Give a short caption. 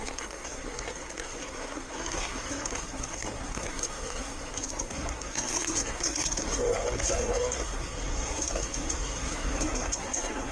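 Electric BMX bike ridden fast over a gravel trail: a steady motor whine over tyre crunch and frame and chain rattle.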